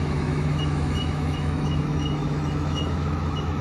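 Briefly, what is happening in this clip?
A John Deere combine and a large John Deere four-wheel-drive tractor pulling a grain cart driving past, their diesel engines running steadily.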